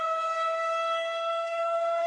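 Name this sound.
tornado siren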